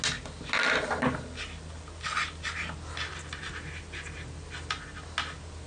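Hands handling a stripped USB cable and its wires on a tabletop: scraping and rustling, with a sharp clatter about a second in and two small clicks near the end.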